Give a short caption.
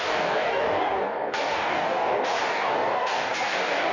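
Loud gunshots at an indoor range, among them shots from a Smith & Wesson .44 Magnum revolver. There are about twenty sharp cracks in irregular groups, each with a short ringing echo, over a steady loud rumble.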